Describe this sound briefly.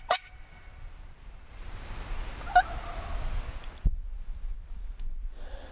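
Merriam's wild turkey gobbler gobbling.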